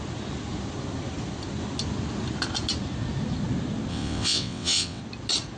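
Metal table knife clinking against a ceramic serving plate while a slice of leche flan is cut and lifted: a few faint clinks about two to three seconds in, then four louder, sharper clinks in the last second and a half, over a steady low background hum.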